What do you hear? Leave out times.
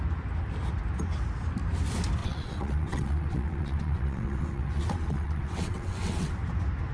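Scattered small clicks and knocks as hands work the plastic retaining clips behind a fuel-filler door housing, over a low steady rumble.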